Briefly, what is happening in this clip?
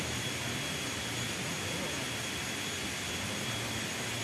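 Steady outdoor hiss with a thin, high, unchanging whine over it, and faint voices now and then.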